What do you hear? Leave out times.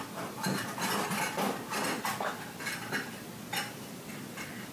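Irregular clinks and clatters of metal kitchenware being handled at a saucepan.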